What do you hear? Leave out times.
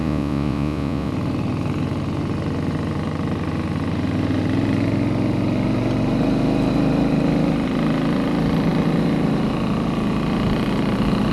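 Motorcycle engine running under way on a gravel track. Its pitch climbs slowly as it pulls.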